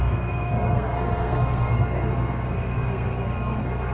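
Heavy diesel engine running steadily, a low rumble with a faint high whine held above it.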